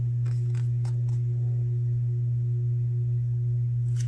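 A steady low hum with a faint higher tone above it, and a few faint soft ticks in the first second or so from the paper book being handled.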